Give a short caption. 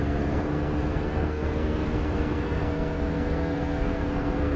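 Motorcycle engine under way at steady road speed.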